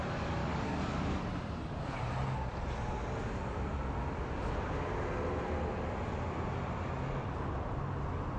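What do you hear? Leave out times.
City street traffic with vehicles passing and a steady low rumble.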